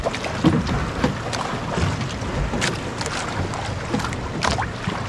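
Water lapping and splashing against the hull of a small outrigger boat on choppy sea, with wind on the microphone and scattered small clicks and knocks.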